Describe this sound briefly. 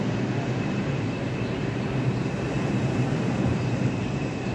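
New York City subway 2 train of R142 cars pulling out of the station: a low electrical hum from the standing train gives way to rumbling and rattling wheels on the rails as it accelerates.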